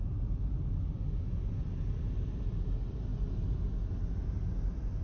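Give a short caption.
A car driving along, with a steady low rumble of road and engine noise heard from inside the cabin.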